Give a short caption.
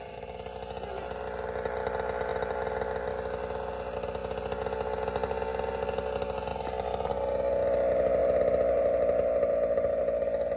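Two-stroke gas engine of a large-scale Primal RC Raminator monster truck running.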